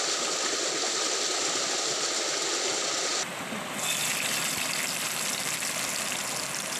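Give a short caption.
Food frying in oil in a metal wok over a wood fire, stirred with a long-handled spoon that clicks sharply against the pan in two bursts, over the steady rush of a stream.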